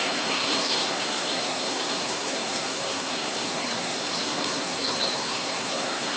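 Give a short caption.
Birds chirping over a steady hiss of outdoor ambience.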